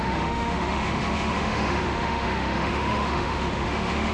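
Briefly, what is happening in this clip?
Go-kart heard from on board while driving: a steady low rumble with a motor whine that rises and falls with speed.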